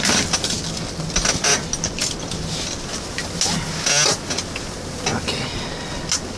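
Ice-fishing rod, line and reel being handled by hand: scattered clicks and short rattles, with a louder, quick rattling burst about four seconds in.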